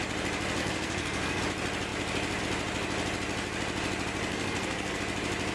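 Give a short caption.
Engine of a water-well boring rig running steadily while it drills a water bore.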